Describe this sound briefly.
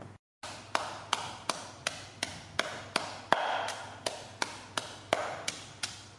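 Wooden pestle pounding sliced lemongrass, chilies and herbs in a stone mortar to make lemongrass paste.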